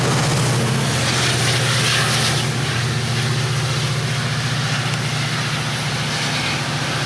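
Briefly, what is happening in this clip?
A MARC commuter train of double-deck cars departing, with the low steady drone of its MP36PH-3C diesel locomotive and the rumble of wheels on rail.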